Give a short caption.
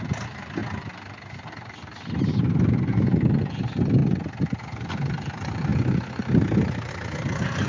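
Mahindra 475 DI diesel tractor engine running steadily under load as it pulls a tillage implement across a field.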